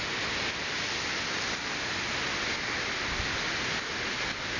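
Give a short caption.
Steady downpour of tropical-storm rain with heavy wind, hissing on wet ground and decking.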